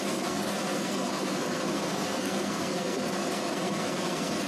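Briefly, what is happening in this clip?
Onion and spice masala sizzling steadily in hot oil in a kadhai as a spatula stirs it, over a faint steady hum. This is the bhunai stage, frying the masala until the oil comes up to the surface.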